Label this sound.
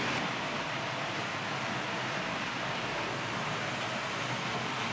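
model train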